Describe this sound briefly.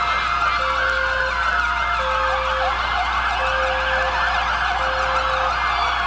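Several emergency-vehicle sirens wailing at once, their pitches overlapping as they rise and fall.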